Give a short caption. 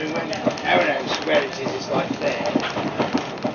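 Running noise of a passenger train heard from inside a moving coach: the wheels rumble steadily on the track, with frequent irregular clicks from the rails.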